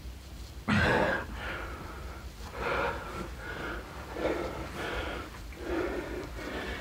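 A man breathing hard after a set of bodyweight Superman exercises, with heavy breaths roughly once a second. The loudest is a sudden one about half a second in.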